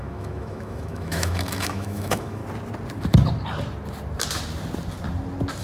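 A soccer ball kicked hard: one sharp thump a little over three seconds in, the loudest sound, with a smaller knock about a second later and some scuffling before the kick.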